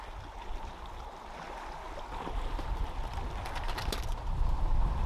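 Wind rumbling on the microphone over a steady hiss of sea noise, with a single sharp click about four seconds in.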